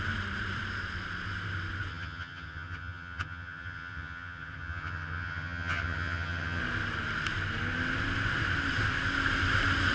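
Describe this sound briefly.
Ski-Doo Renegade 900 ACE snowmobile's three-cylinder four-stroke engine running along a trail under way.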